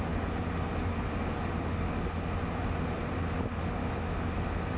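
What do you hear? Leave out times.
Steady engine and tyre noise inside the cabin of a car cruising on a highway: a deep, even drone with a thin steady tone above it.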